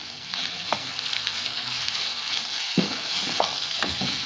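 Tomato, onion and pepper pizza filling sizzling in an aluminium frying pan on a lit gas stove, with a steady hiss. A wooden spoon stirring in olives and tuna scrapes and knocks against the pan a few times, most plainly about three and four seconds in.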